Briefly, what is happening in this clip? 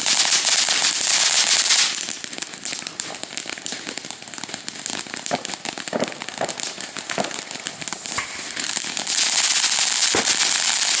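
A ground fountain firework spraying sparks, with sharp cracks and pops scattered throughout.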